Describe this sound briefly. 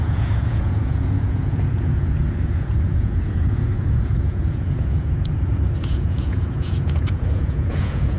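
Steady low outdoor rumble with no clear single source.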